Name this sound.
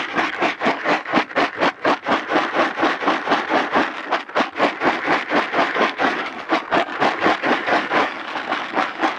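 pellets in bucket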